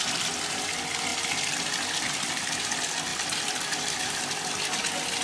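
Water pump running steadily, with a constant rush of water pouring and churning into the tank and a low motor hum beneath it.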